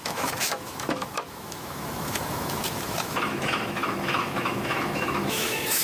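Wooden boards knocking and clacking together as they are handled. From about a second in, woodworking machinery runs with a steady, noisy hum that grows slightly louder.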